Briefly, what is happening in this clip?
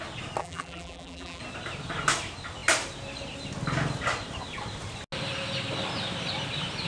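Chickens clucking and birds chirping steadily in the background.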